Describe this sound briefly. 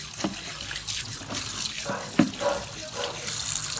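Tap water running in a steady stream over duck eggs in a plastic colander in a metal sink, with hands rubbing the eggs clean on the final rinse to wash off the soap.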